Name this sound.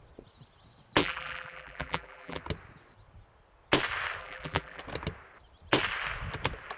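rifle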